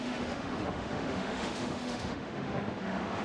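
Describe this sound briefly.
Hobby stock race cars' engines running as the cars lap an oval track: a loud, continuous drone whose pitch wanders up and down as the cars pass.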